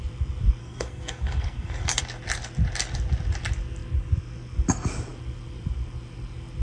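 Small plastic beads clicking and rattling as fingers pick through a compartment bead box, a quick run of light clicks in the middle, over a low rumble of hands handling.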